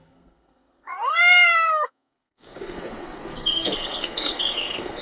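A cat meows once, about a second in: a single call about a second long that rises in pitch and then holds. From about halfway on there is a steady hiss with high chirping tones over it.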